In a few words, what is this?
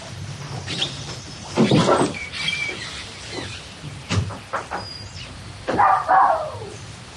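birds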